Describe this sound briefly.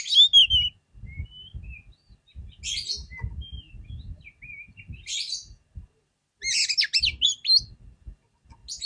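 Oriental magpie-robin (kacer) singing: loud bursts of varied whistled and chattering phrases, separated by short pauses. Soft low knocks come in the latter half.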